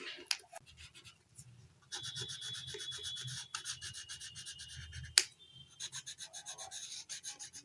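Crayon rubbing back and forth on drawing paper in quick, even strokes, faint, in two spells, with one sharp tap between them.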